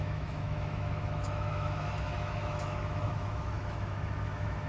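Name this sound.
diesel engine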